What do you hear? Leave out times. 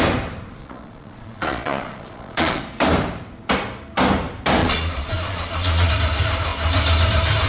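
Truck engine with open headers and no mufflers sputtering to life: a string of sharp, loud pops and bangs.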